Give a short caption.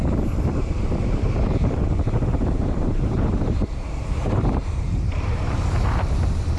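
Mountain bike rolling fast over cobblestone paving: a dense rattle and rumble of tyres and frame on the stones.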